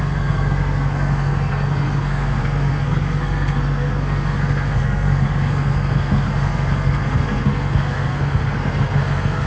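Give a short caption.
Car driving at a steady speed: a constant low engine hum with road noise.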